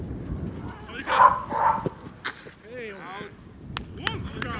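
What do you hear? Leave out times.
Footballers shouting short calls during a shooting drill.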